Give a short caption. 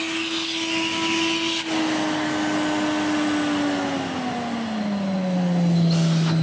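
Hoover Galaxy SC228 1400 W cylinder vacuum cleaner's motor running.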